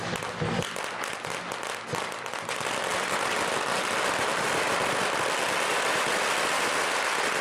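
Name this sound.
firecrackers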